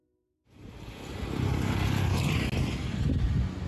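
Road noise from a vehicle passing on the bridge, starting after a short silence about two-thirds of a second in, swelling over a second or two and then easing. Wind buffets the microphone with low rumbling gusts.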